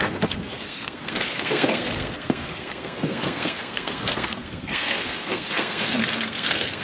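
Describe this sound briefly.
Flattened cardboard boxes and plastic trash bags rustling, crinkling and scraping as they are shifted and dug through by hand inside a dumpster.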